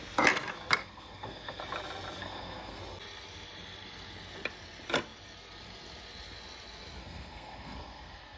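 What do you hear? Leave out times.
Marbles clattering through a plastic VTech Marble Rush track.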